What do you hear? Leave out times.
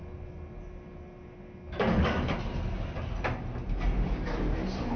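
1973 Otis relay-controlled traction elevator: the car doors slide shut.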